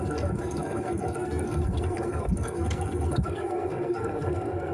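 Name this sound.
tap water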